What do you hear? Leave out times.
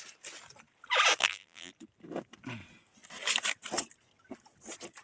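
Wet fish being shifted and handled in a packed cooler: a handful of short, noisy slaps and squelches.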